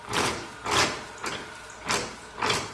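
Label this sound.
loom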